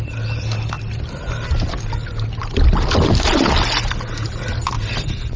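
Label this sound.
water splash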